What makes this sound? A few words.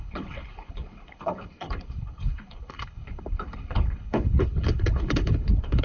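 knocks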